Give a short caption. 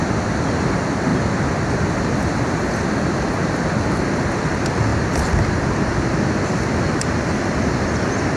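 Steady rush of flowing river water, an even hiss with no change in level, with a few faint ticks over it.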